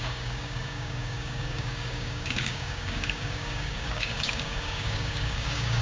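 Steady low room hum, with a few light clicks and taps in the middle from a glass bottle being handled between sips.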